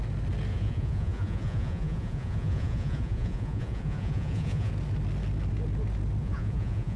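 Passenger ferry's engines running, a loud, steady low drone heard from inside the passenger cabin.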